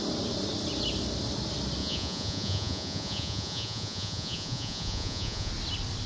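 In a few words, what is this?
siren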